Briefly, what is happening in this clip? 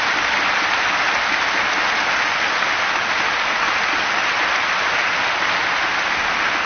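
Sustained audience applause, steady and unbroken, with many hands clapping at once.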